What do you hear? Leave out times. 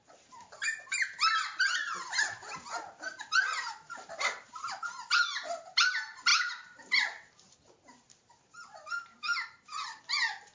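A litter of young standard poodle puppies whining and yipping: many short, high-pitched cries that bend in pitch and overlap one another.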